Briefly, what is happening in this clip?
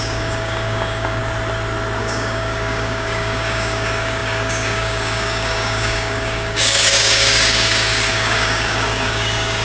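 Steady machinery hum with a thin constant tone in a railway coach repair shed.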